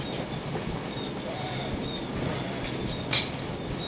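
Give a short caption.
Wren nestlings begging.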